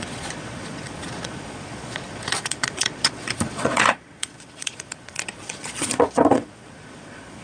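Scissors cutting a strip from a plastic-backed sheet of stick-on rhinestones: a cluster of short crisp snips and crackles about two and a half to three and a half seconds in, then a few more sharp clicks a couple of seconds later.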